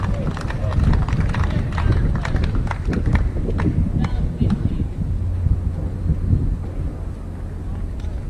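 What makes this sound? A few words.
tennis match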